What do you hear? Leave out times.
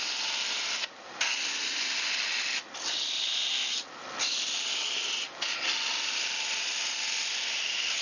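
Large shop drum sander running, its spinning sandpaper drum grinding down a carved mandolin top as the top is fed under it: a steady noisy sanding sound broken by several short gaps.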